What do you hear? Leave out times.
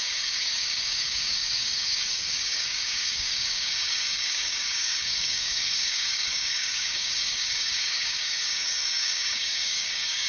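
Compressed air hissing steadily through a Stuart 10V vertical model steam engine that will not run. The air blows straight past the slide valve, which the owner takes to be unseated.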